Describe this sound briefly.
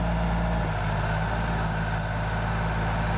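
Sonalika tractor's diesel engine running steadily with a low, even throb.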